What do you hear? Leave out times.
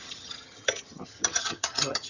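Steel wrenches clinking and scraping on ATV suspension bolts and nuts as they are turned and tightened, in irregular bursts of metallic clicks and clanks.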